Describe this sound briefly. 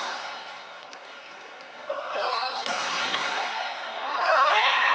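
Women's indoor volleyball in play: sharp ball strikes, with short high-pitched squeaks and players' calls on the court, echoing in a large hall.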